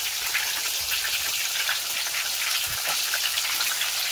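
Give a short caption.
Chicken and onion yassa sauce sizzling in a pot over medium heat: a steady, fine crackling hiss.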